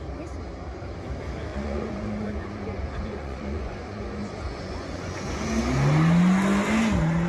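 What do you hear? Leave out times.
Supercar engines accelerating hard, the note climbing in pitch.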